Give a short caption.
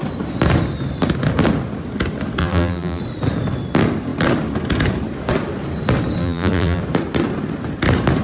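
Fireworks display: a rapid, continuous run of bangs and crackles, with a dozen or so high whistles that each fall in pitch.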